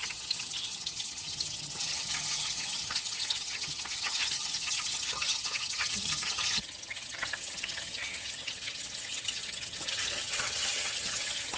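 Besan-coated fish pieces sizzling in hot oil in a wok: a steady crackling sizzle that drops suddenly about seven seconds in and then picks up again.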